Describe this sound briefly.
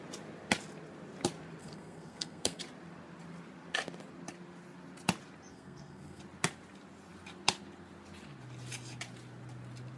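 A rubber dodgeball hitting asphalt and bouncing, seven sharp smacks at uneven intervals, over a low steady hum.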